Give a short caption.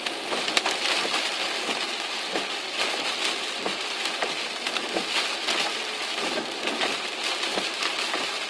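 Heavy typhoon rain beating on a car's windshield and roof, heard from inside the cabin: a dense, unbroken patter of drops.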